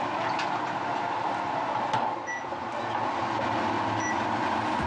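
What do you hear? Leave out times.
Gyoza frying in a lidded pan on the stove: a steady sizzle with scattered faint crackles, from gyoza close to burning.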